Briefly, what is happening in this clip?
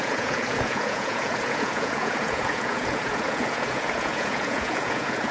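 Small mountain brook running over rocks.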